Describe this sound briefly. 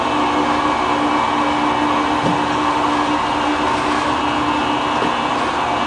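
Steady, loud hum of industrial machinery, holding several even tones without change, with a few faint knocks as cardboard boxes are handled.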